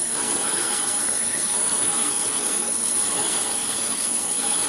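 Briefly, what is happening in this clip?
Myford ML7 lathe running at about 450 rpm while a twist drill in the tailstock bores into a hard steel bar. It makes a steady machine hum with a constant high whine, and the sound shifts abruptly a few times.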